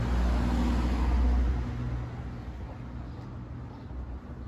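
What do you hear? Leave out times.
A motor vehicle passing close by.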